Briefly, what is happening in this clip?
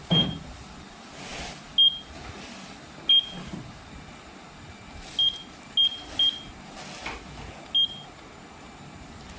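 L&T-Komatsu excavator monitor panel beeping as its keypad buttons are pressed: short high beeps, all at one pitch, singly and in quick runs of two to five, about fifteen in all. A few soft knocks fall between the beeps.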